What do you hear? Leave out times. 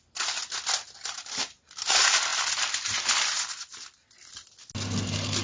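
Parchment paper and aluminium foil crinkling and rustling in irregular bursts as they are pressed down and tucked over a baking tray.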